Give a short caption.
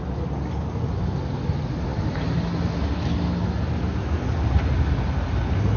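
City street traffic, led by a box truck's engine running close by as it creeps forward.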